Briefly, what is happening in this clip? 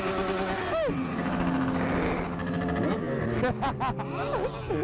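Yamaha XJ6's 600 cc inline-four engine revved hard while riding.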